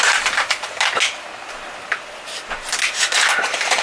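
A plastic bait package crinkling and rustling as it is handled and cut open with a folding knife: two bouts of sharp, crackly rustles with a short lull in between.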